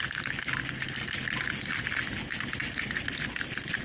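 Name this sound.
keyboard typing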